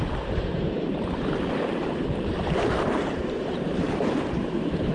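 Wind buffeting the microphone over the rush of river water at the bank: a steady noise with uneven low rumbling that swells about three seconds in.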